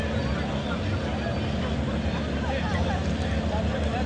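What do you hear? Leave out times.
Small boat outboard motors running steadily on the water, with people's voices in the background.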